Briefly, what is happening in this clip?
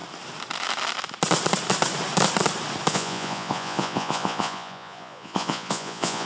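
Display fireworks, cakes and aerial shells, firing in rapid succession.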